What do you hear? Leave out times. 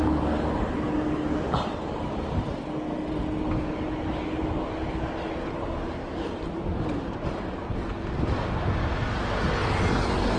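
Urban road traffic: motor vehicles running close by, with a steady rush of road noise and scattered sharp clicks.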